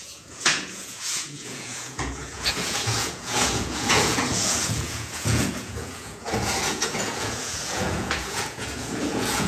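Kitchen cabinet doors and drawers being opened, moved and closed: a series of knocks and clicks with rubbing and sliding between them, the loudest knock about half a second in.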